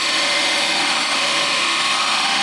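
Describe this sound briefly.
Soft-close toilet lid creeping shut, its hinge damper giving a steady, eerie, many-toned whine that holds one pitch.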